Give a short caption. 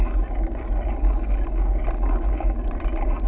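Wind buffeting the microphone of a handlebar-mounted action camera while a mountain bike rolls along a paved road, a steady, gusting rumble over the hum and rattle of the tyres and bike.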